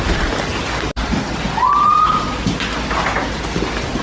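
A single short whistle about halfway through, rising and then holding its pitch for about half a second, over a faint low hum.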